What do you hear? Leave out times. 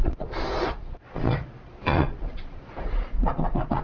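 Hand layout work on a plywood sheet: pencil and tape measure rubbing and scraping across the board, and a metal square and aluminium straightedge set down with several sharp knocks.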